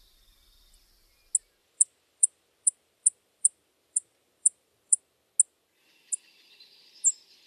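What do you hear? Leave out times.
Chipping sparrow.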